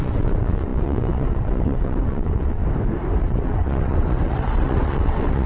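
Loud wind buffeting the microphone: a dense, unbroken rush with a heavy low rumble and a slightly brighter hiss about four seconds in.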